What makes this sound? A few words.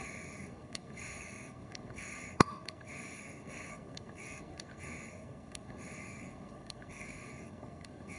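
vacuum pump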